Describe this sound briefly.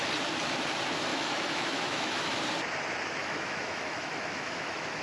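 Small moorland stream splashing down a little rock cascade, heard close up as a loud, even rush.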